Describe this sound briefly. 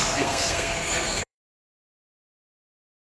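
Outdoor street-stall ambience with voices talking and general street noise, with a few light clicks.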